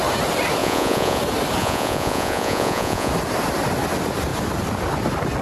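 Surf breaking and washing up the beach in a steady, loud rush, with wind buffeting the microphone.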